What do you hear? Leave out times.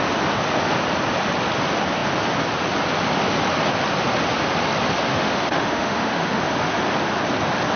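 Fast, full mountain river rushing over rocks.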